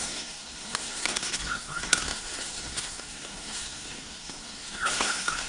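A bird calling a quick phrase of three short notes, twice, about three seconds apart, over the light crunch and rustle of footsteps through undergrowth.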